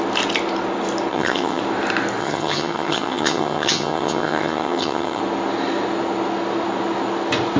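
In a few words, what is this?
boiling water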